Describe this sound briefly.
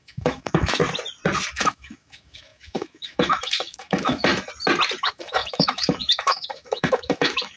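A naked-neck mother hen clucking in short repeated notes and tapping her beak on a plastic lid as she picks at rice grains, calling her chicks to food, while the chicks peep thinly and high.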